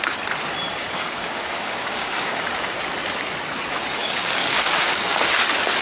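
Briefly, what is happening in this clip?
Footsteps and brushing through tall weeds and undergrowth.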